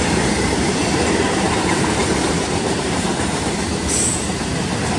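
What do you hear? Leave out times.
Autorack freight cars rolling past close by: a steady rumble and clatter of steel wheels on the rails, with short high wheel squeals now and then.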